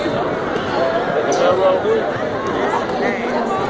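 Basketballs bouncing on a hardwood gym floor during team warm-up, with the players' voices and chatter echoing around the gym.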